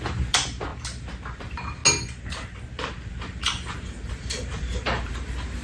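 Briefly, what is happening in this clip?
Metal spoons and chopsticks tapping and scraping against ceramic bowls during a meal: many light, irregular clicks and clinks.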